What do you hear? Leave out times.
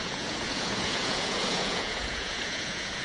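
Black Sea waves breaking and washing over a pebble and stone shore.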